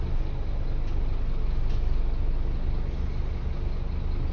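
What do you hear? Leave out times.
Cabin noise inside a Scania OmniCity single-deck bus on the move: the engine and running gear give a steady low rumble.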